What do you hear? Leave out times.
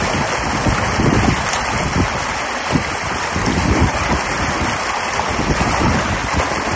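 Water rushing through an opening torn in a beaver dam.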